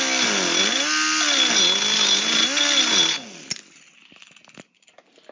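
Die grinder coping the end of a 4130 chromoly roll-cage tube. Its high whine sags in pitch about once a second as the burr bites and recovers as it eases off, then stops about three and a half seconds in, followed by a few faint clicks.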